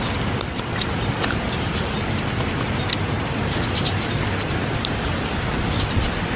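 Hands unpacking a take-out food bag and plastic-wrapped container: scattered small clicks and crinkles, the sharpest about half a second in, over a steady background hiss.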